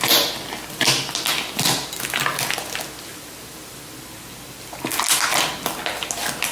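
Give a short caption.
Fluffy slime filled with plastic vase-filler beads being squeezed and stretched by hand in a glass bowl: wet squishing with sharp air-bubble pops and clicks in irregular clusters.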